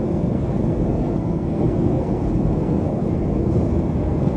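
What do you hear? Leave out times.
Steady cabin noise inside a Boeing 737-500 in flight: a constant low hum from its CFM56-3 turbofan engines and the air rushing past the fuselage, unchanging throughout.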